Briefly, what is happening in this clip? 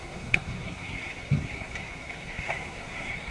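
Muffled water sloshing heard from underwater.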